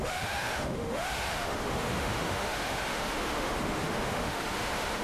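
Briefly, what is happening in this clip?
iFlight Nazgul5 5-inch FPV quadcopter's brushless motors and propellers whining in flight under a steady heavy hiss.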